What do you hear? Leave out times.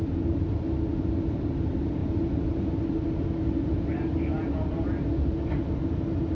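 Steady rumble and hum of a Metrolink passenger train running, heard from inside the coach.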